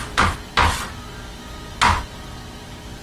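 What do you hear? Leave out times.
Chalk writing on a wall-mounted chalkboard.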